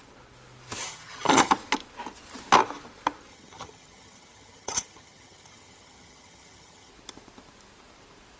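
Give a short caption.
Scattered light clicks and taps of a circuit board, soldering iron and solder wire being handled while the USB connector's pins are hand-soldered.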